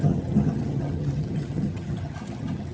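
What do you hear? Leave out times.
Thunder rolling over steady rain on a metal roof.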